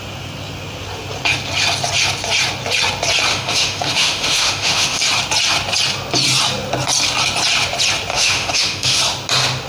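A metal spoon stirring thick neyyappam batter of coarsely ground rice and jaggery in a ceramic bowl, scraping against the bowl in rapid even strokes, about three a second, starting about one and a half seconds in.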